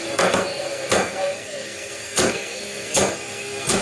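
A steel screwdriver striking a pocketed aluminum Spyderco Manix 2 handle scale again and again: five sharp metallic clanks that ring briefly, the first with a quick double hit. It is an impact test of the thin wall behind the pocket, to see whether it dents. A steady hum runs underneath.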